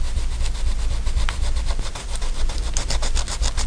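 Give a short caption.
Rapid back-and-forth rubbing strokes on metal, a watch case or bracelet being polished by hand, with a few brief pauses.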